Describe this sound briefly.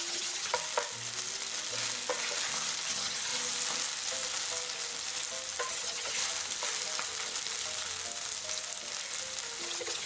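Small pieces of chicken sizzling in hot oil in a frying pan, while a wooden spatula stirs them, with a few sharp clicks of the spatula against the pan.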